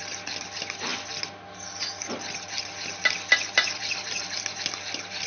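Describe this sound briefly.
A metal fork beating a raw egg mixture with chopped onion in a stainless steel bowl.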